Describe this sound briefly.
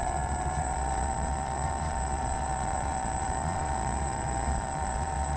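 Onboard sound of a radio-controlled model aeroplane in flight: a steady whine from its motor and propeller, with wind rushing over the airframe.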